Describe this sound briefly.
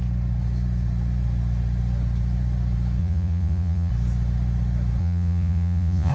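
Ferrari SF90 XX's twin-turbo V8 idling steadily.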